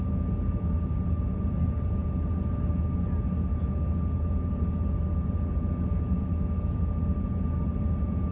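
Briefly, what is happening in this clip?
Inside the cabin of a jet airliner on final approach: steady jet engine drone and airflow noise.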